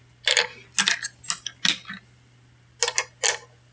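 Dominoes clacking as they are set one by one onto a stack on a kitchen scale's pan. A run of sharp clicks comes about half a second to two seconds in, then three more about three seconds in.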